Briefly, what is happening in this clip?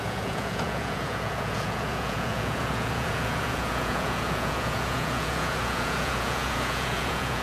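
Utility bucket truck engines idling with a steady low hum under a constant rushing noise.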